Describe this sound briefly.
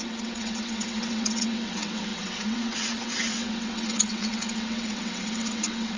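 Scattered metal clicks and clinks of a wrench working the bolts that hold the pump's motor to its bracket.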